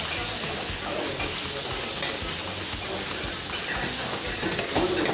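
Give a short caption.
Chicken pieces sizzling steadily on a hot flat-top griddle, with a metal spatula scraping and turning them and giving a few sharp clicks against the plate.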